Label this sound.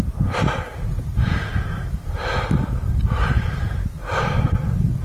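breathing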